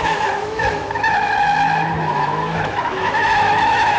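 Two 450-horsepower burnout utes spinning their tyres: a loud, steady tyre squeal over the engines running at high revs.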